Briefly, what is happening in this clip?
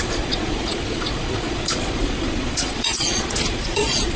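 Metal fork scraping and clinking against a plate while gathering noodles, a few short sharp scrapes.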